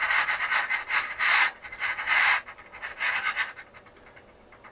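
Variac carbon brush scraping across its copper windings in irregular spurts as the input voltage is raised and the servo-driven regulator tracks it. The scraping stops after about three and a half seconds.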